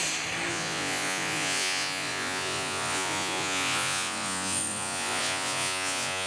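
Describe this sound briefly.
Unlimited super stock pulling tractor's engine at full power under load pulling the sled, its pitch wavering.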